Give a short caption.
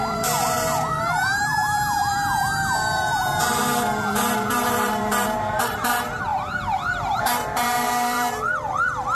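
Fire engine sirens.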